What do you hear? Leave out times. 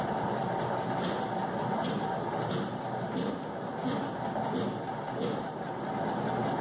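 A steady mechanical hum like a running motor.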